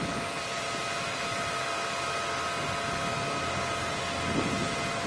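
Crane truck's engine and hydraulic system running steadily, a whine of several fixed tones, while the National telescopic crane's winch lowers the hook block. Gusts of wind hit the microphone at the start and again about four and a half seconds in.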